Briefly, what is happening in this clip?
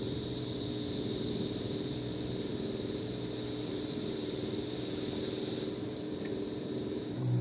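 A Mark VII AquaJet XT touchless car wash working over the car, heard from inside the cabin.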